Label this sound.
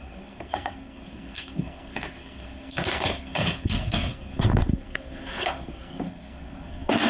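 washing machine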